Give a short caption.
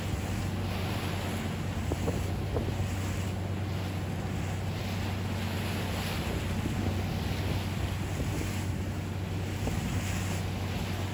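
A lobster boat's engine running steadily underway, a constant low hum, with wind gusting on the microphone and sea water rushing past the hull.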